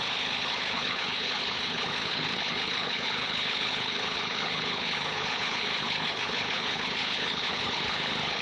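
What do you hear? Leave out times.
Electric vibrating table running steadily under concrete-filled paving moulds: a constant mechanical hum and rattle as the wet concrete is shaken and compacted.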